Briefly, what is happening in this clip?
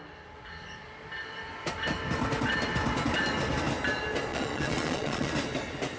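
Amtrak passenger train with an ACS-64 electric locomotive passing at speed.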